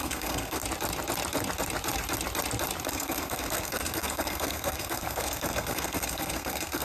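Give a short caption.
Treadle sewing machine running at a steady speed, its needle stitching a free-motion running stitch through layered water-soluble paper in an embroidery hoop: a fast, even clatter of the mechanism.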